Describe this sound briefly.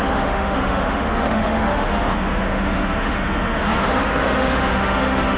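1942 Fordson Model N's 4.4-litre four-cylinder petrol/TVO engine running steadily, close up.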